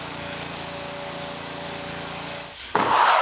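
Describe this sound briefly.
Gas pressure washer with a Honda engine running at a steady speed while its wand sprays water onto a concrete floor.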